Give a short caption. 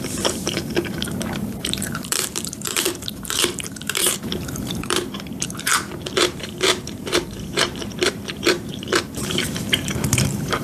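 A person chewing mouthfuls of rose tteokbokki, chewy rice cakes and fish cake in a creamy sauce, heard up close as irregular soft mouth clicks and smacks, with a few louder smacks.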